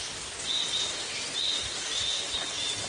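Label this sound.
rain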